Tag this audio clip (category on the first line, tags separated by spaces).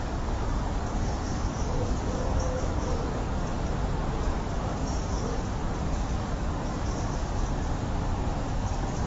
Soundscapes > Nature
Dendrophone natural-soundscape soundscape alice-holt-forest phenological-recording sound-installation artistic-intervention weather-data field-recording data-to-sound nature raspberry-pi modified-soundscape